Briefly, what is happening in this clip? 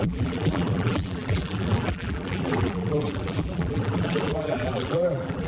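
Steady noisy hall background from an old camcorder microphone, with indistinct chatter from the spectators.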